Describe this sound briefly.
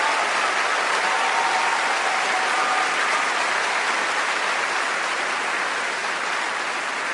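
Audience applauding.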